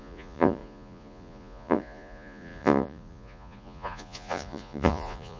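Handling noises: three separate knocks about a second apart, then a quick run of clicks and metallic jingling near the end.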